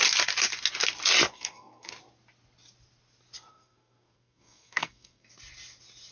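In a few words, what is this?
foil wrapper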